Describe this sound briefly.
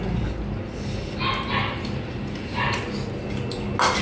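Steel spoon clinking and scraping against stainless steel bowls and plates in a run of scattered clinks.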